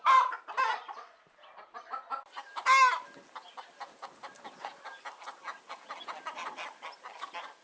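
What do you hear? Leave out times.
Chickens clucking.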